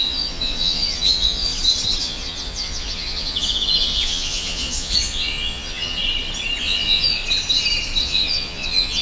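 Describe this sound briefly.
Several songbirds singing at once, a dense spring woodland chorus of overlapping chirps and trills.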